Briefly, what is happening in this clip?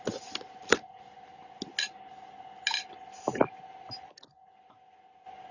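A scatter of sharp clicks, knocks and short scrapes, like small objects or a phone being handled, over a faint steady hum.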